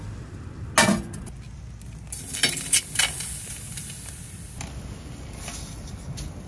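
Scallops in the half shell being tipped into a stainless steel pan on a wood stove: a sharp metallic knock about half a second in, then several clinks of shell on metal, followed by a steady low sizzle.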